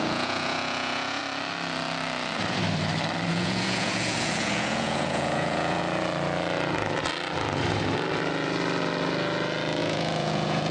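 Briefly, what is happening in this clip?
Lifted mud truck's engine revving hard, rising and falling in pitch again and again, as its big tires spin and churn through mud and water.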